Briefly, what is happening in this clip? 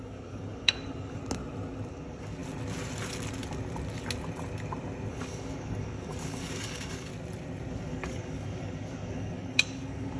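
Kitchen handling around a glass cooking pot.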